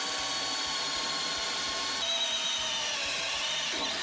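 DeWalt cordless drill running at full speed, its bit boring into the thin sheet metal of an excavator's dozer blade: a steady whine that drops slightly in pitch about two seconds in and winds down at the end as the trigger is let go.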